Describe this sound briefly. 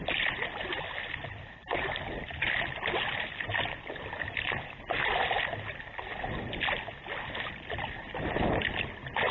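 Kayak paddle strokes.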